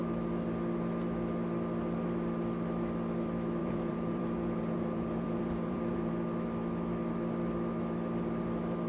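Steady machine hum made of several even tones over a faint hiss, unchanging throughout.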